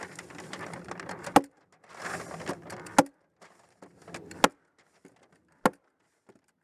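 Hammer tacker driving staples through Tyvek house wrap: five sharp strikes, about one every second and a half. Before the first two strikes, the wrap rustles as it is smoothed flat by hand.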